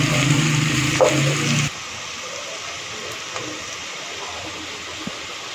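Sliced onions sizzling as they fry in a pot and are stirred with a wooden spoon, with one sharp knock of the spoon against the pot about a second in. About two seconds in the sound drops suddenly to a quieter, steady sizzle.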